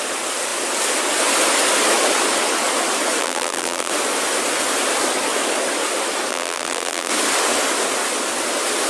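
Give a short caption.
Small waves breaking and washing up a sandy beach.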